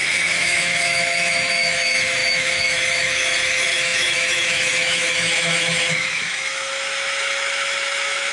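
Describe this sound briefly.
Handheld angle grinder running continuously, its disc grinding the edge of a steel lawn mower blade to sharpen it and take out dings. The grinding noise grows heavier and lighter a few times as the disc is pressed on and eased off the blade.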